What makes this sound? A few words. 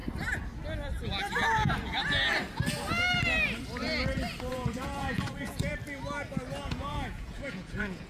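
soccer ball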